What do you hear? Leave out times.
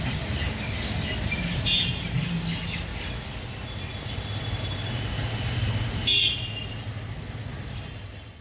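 City traffic heard from inside a taxi: a steady low engine rumble with several short car-horn toots.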